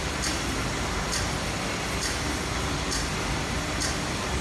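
Underground station platform ambience beside a parked train: a steady low hum, with a light, high tick repeating a little faster than once a second.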